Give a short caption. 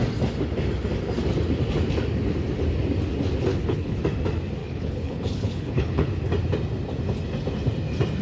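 Freight wagons of a works train rolling past on the near track: a steady rumble of wheels on rail with a continuous clickety-clack of wheelsets over rail joints.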